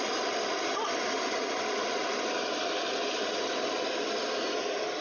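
Electric kettle heating water, a steady rushing noise. A short, sharp sound comes about a second in.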